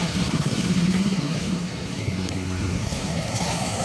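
Low, steady hum of a running engine, dropping in pitch about halfway through.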